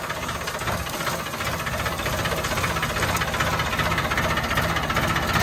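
Tractor's diesel engine running steadily, heard up close from the driver's seat.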